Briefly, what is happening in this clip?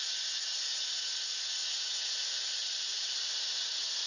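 A steady, high-pitched chorus of insects buzzing without a break, loud and unchanging throughout.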